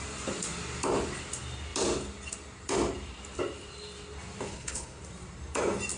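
Heavy meat cleaver chopping through chicken onto a thick wooden log chopping block: several solid chops about a second apart, a pause of about two seconds, then more chops near the end, over a steady low hum.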